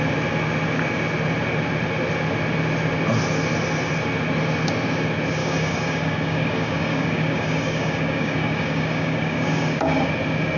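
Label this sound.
room hum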